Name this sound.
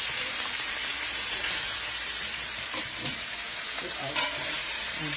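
frying food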